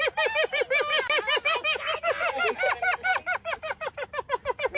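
Spotted hyenas giggling: a rapid, rhythmic string of high-pitched, laugh-like whoops, several notes a second. Two runs overlap for a while about a second in.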